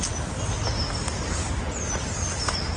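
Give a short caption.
Many small birds chirping in short, repeated high calls throughout, over a steady low rumble of outdoor street ambience, with a few scattered clicks.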